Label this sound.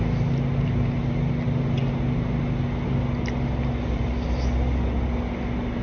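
background hum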